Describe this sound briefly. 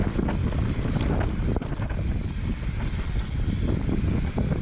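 Wind buffeting the GoPro Session 5's microphone on a fast mountain-bike descent, over the rolling of the Santa Cruz Megatower's tyres on dry dirt, with frequent clicks and rattles from the bike over bumps.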